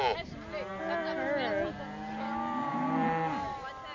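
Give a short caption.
Calves bawling over and over, with several calls overlapping at different pitches.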